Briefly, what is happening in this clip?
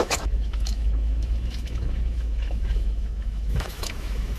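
A vehicle driving a rough, muddy dirt road.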